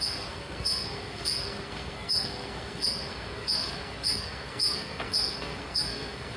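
A cricket chirping steadily, a short high chirp repeated about every half second, over a faint steady hum.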